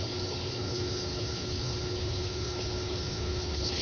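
Creality Ender 3 V3 SE 3D printer running after its print job is resumed: a steady hum of its cooling fans and stepper motors with a faint high whine over a soft hiss, the whine stopping just before the end.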